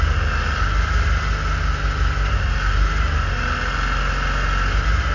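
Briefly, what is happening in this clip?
Wards Twin 20 garden tractor engine running steadily under load from the hydraulics of a rear-mounted Brantly backhoe as it digs, a low rumble with a steady high whine over it.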